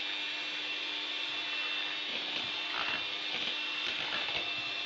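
Electric mixer running steadily at a constant speed, beating thin crêpe batter to work in freshly added flour, with a few sharp knocks around three to four and a half seconds in.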